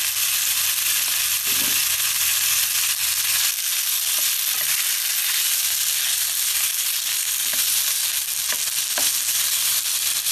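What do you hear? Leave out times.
Diced beef steak cubes and sliced onions sizzling steadily in hot oil in a non-stick frying pan.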